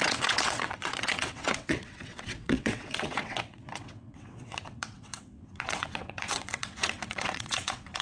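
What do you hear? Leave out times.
Plastic candy packet crinkling and crackling as it is squeezed and opened by hand.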